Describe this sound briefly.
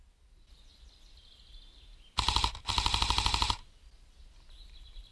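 Airsoft rifle firing on full auto.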